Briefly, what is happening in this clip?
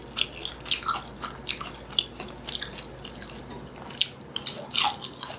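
Close-miked eating sounds.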